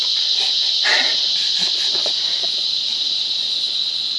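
Steady, high-pitched drone of insects shrilling without a break.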